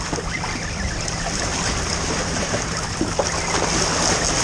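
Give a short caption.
Water washing against jetty rocks with wind on the microphone, under the faint working of a spinning reel as a hooked fish is fought on a bent rod.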